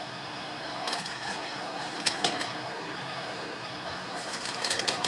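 Thin paper liner crinkling, with light clicks as biscuits are handled and pressed into a lined loaf tin. The crinkles come in a few short clusters, most near the end, over a steady low background hum.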